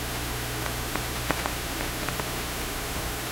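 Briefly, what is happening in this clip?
Steady hiss and electrical hum with occasional faint clicks: the empty soundtrack of an old film transfer.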